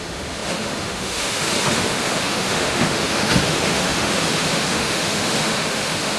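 Waves breaking just offshore: a steady rushing wash that swells a little about a second in.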